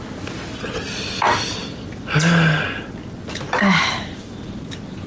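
A single sharp tap about one and a half seconds in, then two short wordless vocal sounds a second or so apart, like sighs or a low 'mm'.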